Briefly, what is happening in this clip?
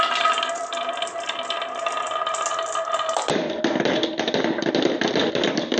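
Many glass marbles rolling down a grooved wooden wave track and clattering into a plastic toy truck bed, as a dense stream of rattling clicks with a ringing tone in the first part.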